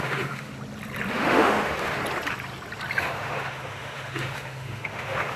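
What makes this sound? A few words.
lake waves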